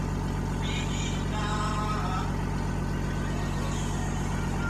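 An engine running steadily at idle, a constant low hum with a fine even pulse.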